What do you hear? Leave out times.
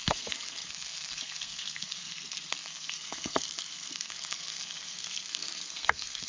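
Minced-meat kebabs sizzling in a cast iron pan.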